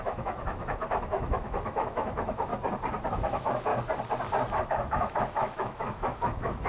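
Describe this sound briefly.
A China Railways QJ-class 2-10-2 steam locomotive working hard, its exhaust beating in a rapid, even rhythm. The beats grow steadily louder as it approaches.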